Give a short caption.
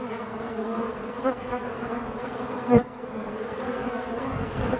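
A crowd of honeybees buzzing around a saucer of sugar water, a steady drone.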